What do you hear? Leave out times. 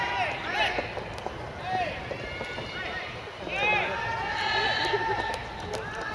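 Several people's voices shouting short, high-pitched calls that overlap one another, with no clear words.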